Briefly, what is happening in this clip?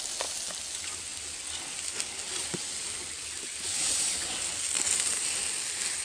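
Food sizzling in a frying pan, with scattered pops and crackles.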